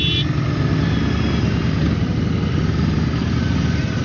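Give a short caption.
Royal Enfield Interceptor 650's parallel-twin engine running steadily under way.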